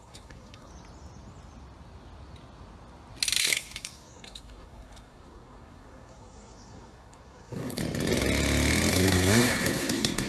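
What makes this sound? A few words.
chainsaw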